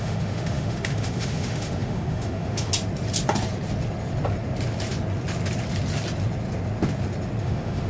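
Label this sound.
kitchen utensils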